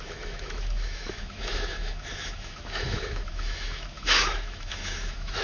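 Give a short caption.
Wind buffeting the microphone of a camera on a moving bicycle.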